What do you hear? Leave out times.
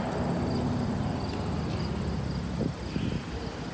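Outdoor ambience.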